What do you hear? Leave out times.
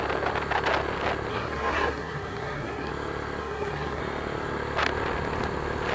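Motorcycle engine pulling away and accelerating through the gears.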